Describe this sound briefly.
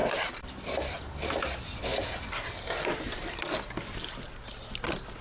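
Knife slicing onion on a wooden cutting board.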